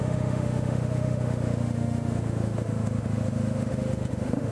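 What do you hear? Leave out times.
Motorcycle engine running as the bike rides slowly through traffic. The engine note shifts in steps with changes of speed.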